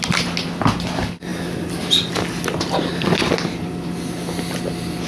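A dog biting into a cracker and chewing it, crunching: a quick run of sharp crunches right at the start, another about half a second in, then scattered crunches over the next few seconds.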